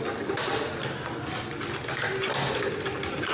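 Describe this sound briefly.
Hard plastic handling noises as a battery pack is pushed into a toy RC jeep's plastic body and the hood is pressed shut: several short clicks, knocks and scrapes at irregular intervals.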